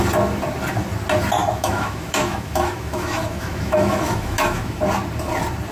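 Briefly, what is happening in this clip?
Chutney mixture sizzling in a hot pan as a spoon stirs it, with a steady frying hiss.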